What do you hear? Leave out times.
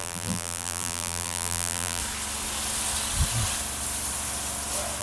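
A steady low buzzing hum runs throughout, with a few soft low thumps spread through it.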